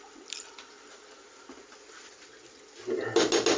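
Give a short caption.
Wooden spatula knocking against cooking pans while food is stirred: a few separate knocks.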